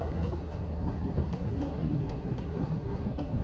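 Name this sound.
train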